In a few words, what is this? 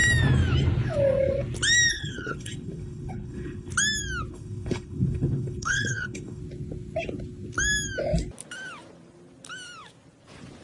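kitten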